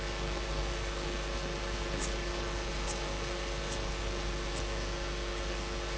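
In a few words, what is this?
mains hum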